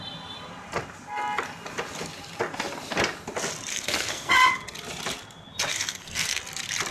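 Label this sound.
plastic bag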